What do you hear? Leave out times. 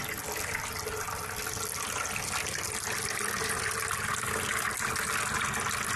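Water falling in thin streams from a row of holes in a homemade tabletop fountain's upper tray and splashing into the basin below.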